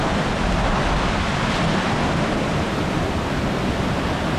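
Steady rush of a fast-flowing river in spate, an even wash of water noise with no breaks.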